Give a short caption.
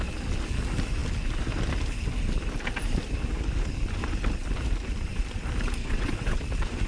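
Mountain bike riding down a dirt trail: a steady rumble of tyres and wind on the action camera's microphone, with frequent clicks and rattles from the bike over rough ground.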